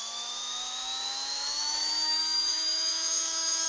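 Small 3D-printed three-phase permanent-magnet electric motor revving up: an electric whine that rises smoothly in pitch and gets a little louder, levelling off at a steady higher speed about two and a half seconds in.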